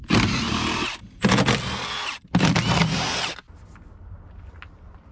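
Cordless power tool running in three bursts of about a second each, with a rising motor whine in each, as it backs out a car seat's mounting bolts. It stops a little before three and a half seconds in.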